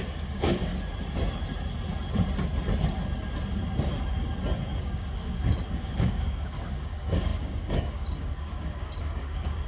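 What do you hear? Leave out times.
VT2E diesel railcar set moving slowly over station tracks and points: a steady low diesel engine rumble with irregular clacks from the wheels crossing rail joints and switches.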